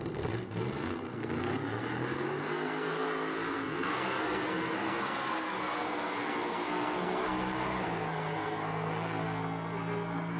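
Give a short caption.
Supercharged drag-racing Funny Car engine: revving down as a burnout ends.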